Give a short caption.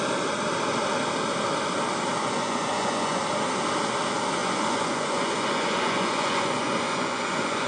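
Bernzomatic propane hand torch burning with a steady hiss, its flame held on an aluminum coil tube to melt a flux-core repair rod into the leak.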